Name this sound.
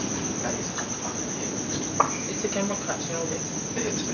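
thunder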